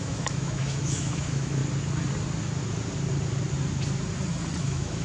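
Steady low engine hum, with one brief high squeak about half a second in.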